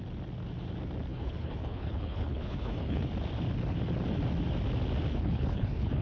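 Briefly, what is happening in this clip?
Harley-Davidson V-twin motorcycle engine running steadily at cruising speed, with wind rushing over the microphone.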